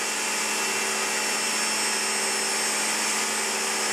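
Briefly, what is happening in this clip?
Electric pressure washer running steadily, its motor and pump humming under the hiss of the spray.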